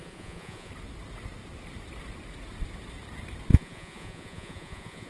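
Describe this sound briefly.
Sailboat's wake rushing and hissing past the stern with wind on the microphone, a faint steady noise.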